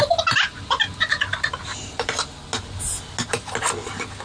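A metal spoon clicking and scraping against a small electric cooking pot as bread is turned in it: a quick, uneven series of sharp clicks. A brief voice-like sound comes right at the start.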